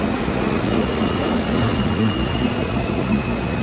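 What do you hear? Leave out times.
Five-car R160 subway train pulling into an underground station and slowing to a stop.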